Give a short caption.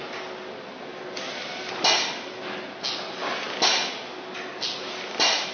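Engine assembly line: a steady machinery hum.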